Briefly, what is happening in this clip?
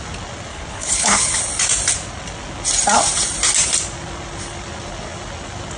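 LEGO Spike Prime motor swinging the robot's plastic beam arm.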